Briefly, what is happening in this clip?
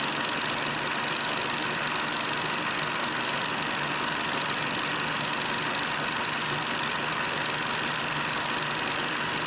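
Steady, unchanging hiss with a faint hum, the background noise of an old film soundtrack.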